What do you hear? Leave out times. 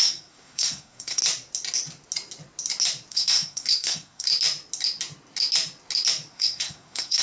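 Turquaz speargun camera mount's locking mechanism clicking as it is locked and released over and over in a durability test.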